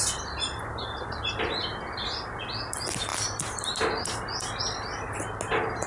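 Small birds chirping steadily, many short high chirps, over a low steady hum, with two sharp clicks about three seconds in.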